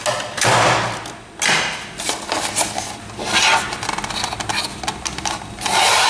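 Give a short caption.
Plastic side panel of an Epson XP-2100 inkjet printer being pried off its hooks with a small screwdriver and lifted away.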